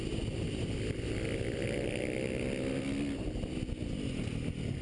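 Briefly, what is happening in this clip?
Supermoto motorcycle engine heard from on board, revving up hard again and again and dropping back quickly at each shift and corner entry, as the bike is ridden fast around a tight track.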